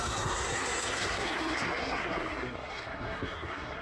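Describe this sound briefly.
AirWorld BAE Hawk radio-controlled model jet flying past with its engine whining.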